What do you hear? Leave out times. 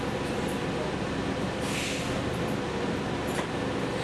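The Cummins ISL-G natural-gas engine of a New Flyer XN40 Xcelsior CNG transit bus running steadily, heard inside the cabin from the rear seats.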